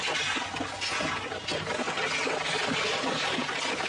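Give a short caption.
Full plastic cola bottles being crushed under a car tyre and punctured on a bed of spikes: crackling plastic and carbonated soda gushing and fizzing out.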